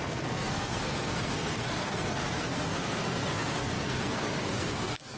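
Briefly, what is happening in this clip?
Steady rushing hiss of water from the diving pool's surface spray.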